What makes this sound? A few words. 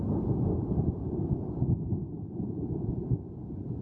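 thunder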